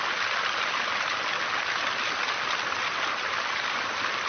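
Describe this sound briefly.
Steady, loud engine and rushing-air noise of a light aircraft, heard from on board.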